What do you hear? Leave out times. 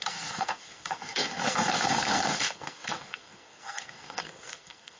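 Handling noise: a run of small clicks and knocks.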